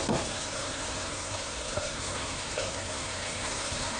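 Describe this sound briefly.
Prawns and chopped tomatoes sizzling softly in a non-stick pan on a gas burner, stirred with a wooden spatula.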